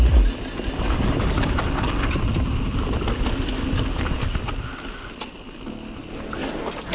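Full-suspension mountain bike riding down a dry dirt trail: tyres crunching over dirt and dead leaves, with the bike rattling and clattering over bumps. A heavy wind rumble on the microphone fades out about half a second in, and the riding noise grows quieter near the end.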